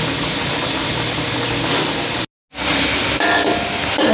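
Chicken pieces sizzling steadily in a thick spiced masala in a pot as they are braised. Near the end a wooden spatula knocks and scrapes against the pot a few times as it stirs.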